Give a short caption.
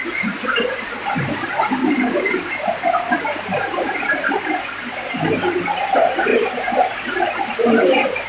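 A small waterfall's thin streams splashing into a rocky pool: an uneven patter and splash over a steady hiss.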